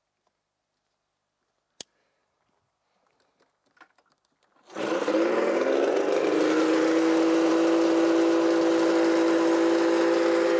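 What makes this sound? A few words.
snowmobile engine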